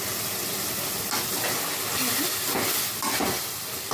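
Leafy spinach and tomato curry simmering with a steady sizzle in an aluminium kadai, with a slotted metal spoon knocking and scraping against the pan about four times as it is stirred. The sound cuts off abruptly just before the end.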